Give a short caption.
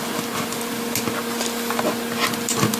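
Scattered plastic clicks and knocks as a TomTom GPS unit is handled and pressed into its mount, over a steady faint electrical hum.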